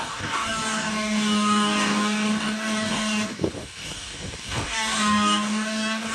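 Oscillating multi-tool cutting into the end of a primed wooden door jamb in repeated passes to notch it. Its steady buzz sags in pitch as the blade bites and picks back up, and it eases off briefly a little past the middle.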